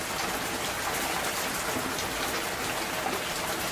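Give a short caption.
Steady rainfall: an even, continuous hiss dense with many small, close drop impacts, holding the same level throughout.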